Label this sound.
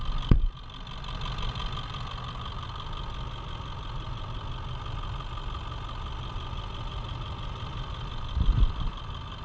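diesel engine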